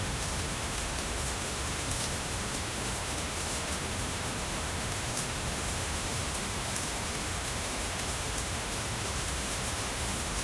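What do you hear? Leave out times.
Steady rainstorm.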